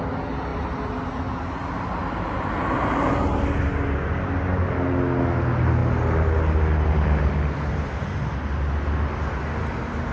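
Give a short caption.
Piston engines of a formation of propeller aerobatic aircraft droning overhead; their pitch slides as they pass and the sound swells and fades several times.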